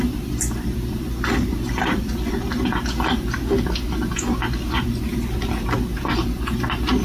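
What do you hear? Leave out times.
A cat eating, recovering from tooth extractions for stomatitis: faint, irregular chewing and mouth clicks, sometimes several close together, over a low steady hum.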